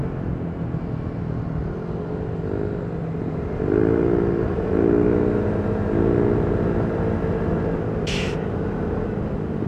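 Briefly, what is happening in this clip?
Vespa Primavera 150 scooter's single-cylinder four-stroke engine running at road speed, with wind rumble on the microphone.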